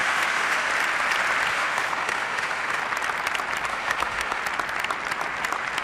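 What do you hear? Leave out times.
Large audience applauding.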